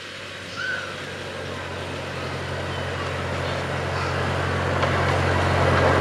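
Miniature park train's locomotive running as it rolls toward the listener: a steady low engine hum that grows steadily louder.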